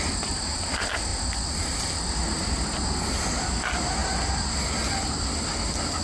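Insects droning steadily in two continuous high tones, with a low rumble underneath and a few soft clicks or scuffs.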